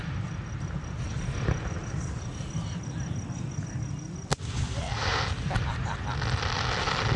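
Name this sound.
fireworks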